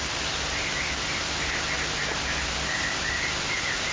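Steady hiss of background noise from an old analogue videotape transfer, with a faint high tone coming and going.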